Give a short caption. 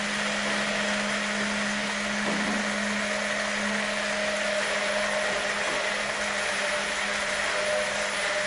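Hand (immersion) blender motor switching on and running steadily at one pitch, held still in egg and olive oil as they are whipped into mayonnaise.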